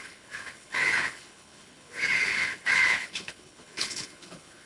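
A crow cawing faintly, a few short caws spaced about a second apart.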